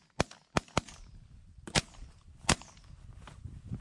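Several shotguns firing a ragged volley at ducks overhead: four quick shots in the first second, then two more spaced out, the last near the three-second mark.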